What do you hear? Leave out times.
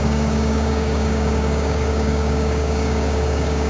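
Diesel engines of heavy loaders running steadily with a constant low hum, broken by a few sharp metallic clinks.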